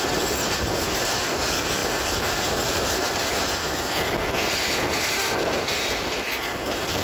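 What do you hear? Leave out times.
Passenger train running at speed, heard from an open coach window: a steady loud rumble with the clatter of wheels over rail joints.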